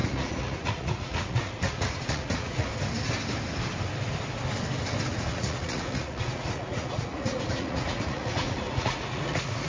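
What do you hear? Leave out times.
Freight train wagons rolling past close by, their wheels clicking steadily over the rail joints over a continuous rumble.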